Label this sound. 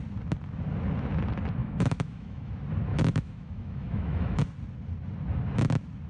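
fireworks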